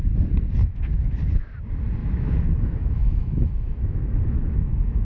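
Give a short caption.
Airflow buffeting an action camera's microphone in paraglider flight: a loud, steady low rumble.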